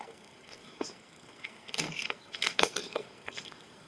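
A Supra Skytop high-top sneaker being handled and turned over in the hands: a scatter of short clicks, taps and scuffs, one about a second in and a denser run of them in the second half.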